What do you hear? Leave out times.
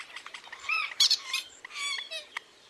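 Moorhen calls.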